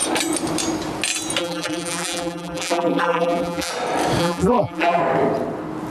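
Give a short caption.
Steel chain rattling and metal clanking against a steel forklift work basket and the fork carriage as the basket is secured to the forks, with many irregular knocks and clinks.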